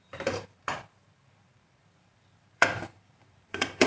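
Metal clanks of a pressure cooker's lid being put on and closed: about four separate clatters, the loudest near the end.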